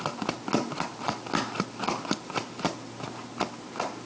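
Handling noise from a phone or camera held against the body: a quick run of sharp clicks and taps, about four a second, thinning out near the end.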